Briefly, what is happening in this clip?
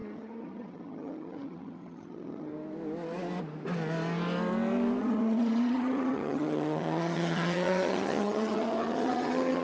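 Group C sports-prototype race cars passing at racing speed, their engines climbing in pitch through the gears with a brief break at each upshift.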